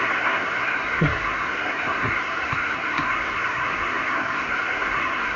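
Steady hiss and hum, with a few faint clicks as the alignment tool works the coil cores of the receiver's T2 IF transformers.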